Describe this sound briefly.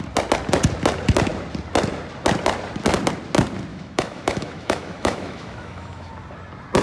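Aerial firework shells bursting in sharp bangs.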